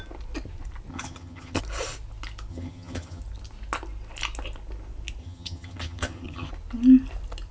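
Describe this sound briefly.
Close-miked chewing and biting of spicy balbacua, a stew of pork feet: irregular wet mouth sounds and clicks, unhurried, over a low steady hum.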